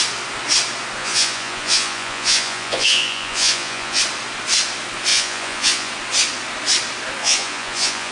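Sharp, forceful breaths through the nose in a steady rhythm, a little under two a second, from bhastrika (bellows breath) pranayama, over a steady hiss; the puffs grow weaker near the end.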